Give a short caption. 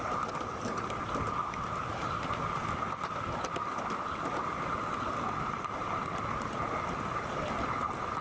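Gauge 1 model goods train running on its track, heard from one of its wagons: a steady rolling noise of the wagon wheels on the rails, with a constant mid-pitched hum and faint clicks.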